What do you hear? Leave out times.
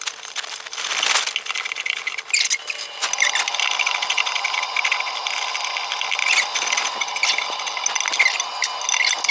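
Fast-forwarded sound of plastic toilet-seat and bidet parts being handled and fitted: a quick, irregular run of clicks and high-pitched squeaks.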